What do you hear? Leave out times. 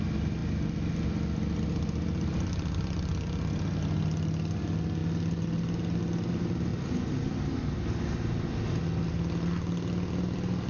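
Motorcycle engines running at road speed during a group ride, a steady drone whose pitch shifts as the bikes speed up and slow down through the bends.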